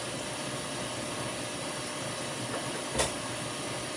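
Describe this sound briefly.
Top-load washing machine filling: water pouring into the tub under the closed lid makes a steady rushing hiss.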